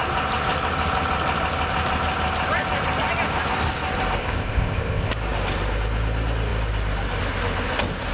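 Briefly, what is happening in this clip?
Lifted Jeep Wrangler's engine running at a steady idle.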